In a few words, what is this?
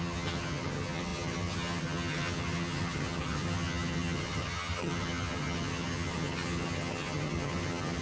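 van engine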